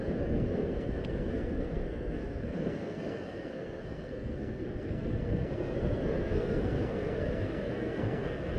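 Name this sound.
surf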